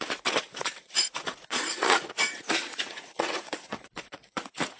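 Camping gear being unpacked by hand: irregular rustling and crinkling of nylon dry bags and stuff sacks, with items set down on the ground and a couple of light metal clinks.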